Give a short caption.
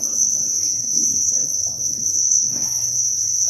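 A dense, steady chorus of many farmed black crickets chirping at once: a continuous high-pitched trill without a break.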